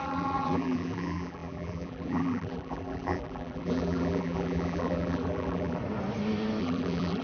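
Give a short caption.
Sidecar motocross outfits racing, their engines revving up and down in pitch as they accelerate and pass, with several machines heard at once.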